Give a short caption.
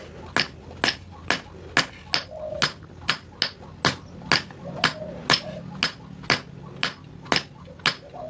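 Hand hammer forging a red-hot steel meat cleaver blade on an anvil.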